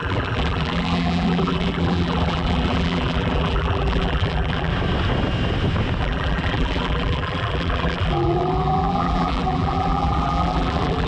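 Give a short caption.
Wind rush over a helmet microphone together with the Triumph Tiger 1200 Rally Pro's three-cylinder engine accelerating hard to overtake, its note climbing.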